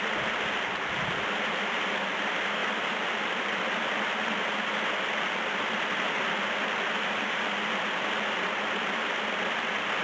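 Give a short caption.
Mountain-valley stream running over rocks and under ice, a steady rushing of water.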